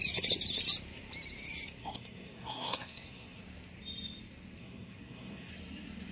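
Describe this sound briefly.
Gray langurs squabbling over food.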